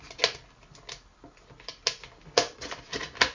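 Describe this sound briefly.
Hard plastic Potato Head toy pieces being handled and pressed together: a scatter of light clicks and taps as the parts are worked into their peg holes.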